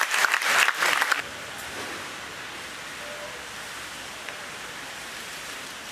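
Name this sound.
applause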